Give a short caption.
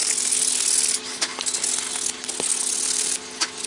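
Fine P120 sandpaper rubbed by hand along a wooden spoon, a scratchy swish in short, irregular strokes with brief pauses between them.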